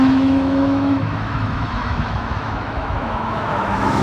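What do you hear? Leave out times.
Sports cars driving past one after another, three loud passes, with engine notes climbing slowly in pitch as each car accelerates away from a corner.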